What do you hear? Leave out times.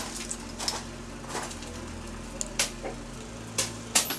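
Air rifles firing on a shooting line.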